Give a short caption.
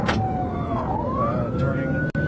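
Police siren on its wail setting.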